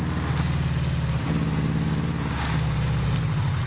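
Car engine and exhaust running loud and low at steady revs as the car drives off, with small changes in throttle along the way; it eases off just before the end.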